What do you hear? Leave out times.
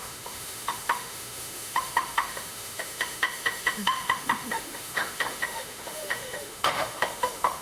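Loose chicken sausage meat sizzling in a skillet while a spatula scrapes and stirs it in quick runs of strokes, breaking it up as it browns.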